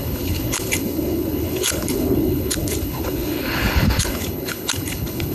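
Orange-handled scissors snipping through green onion leaves, trimming the tops: a series of short, sharp snips about a second apart.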